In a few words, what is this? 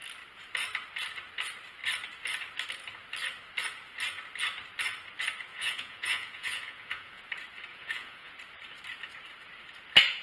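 ratchet wrench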